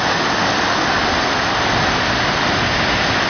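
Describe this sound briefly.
Wind on the microphone: a steady rushing noise with an uneven low rumble underneath.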